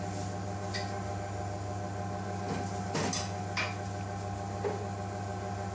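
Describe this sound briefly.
Steady machine hum of kitchen equipment.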